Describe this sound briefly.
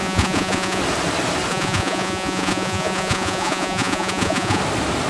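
Heavy rain pouring steadily.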